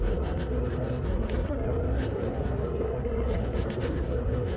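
A cotton pad soaked in nail polish remover rubbing over a Glock pistol's polymer grip in quick, irregular wiping strokes, scrubbing off oil residue. A low, steady hum runs underneath.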